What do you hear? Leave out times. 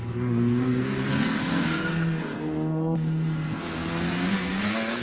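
Classic race cars' engines revving hard through the gears elsewhere on the circuit: repeated rising pulls, each cut by a gear-change drop, with spells of tyre squeal.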